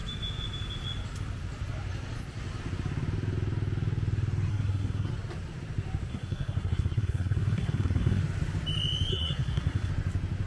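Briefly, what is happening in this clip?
Outdoor street ambience.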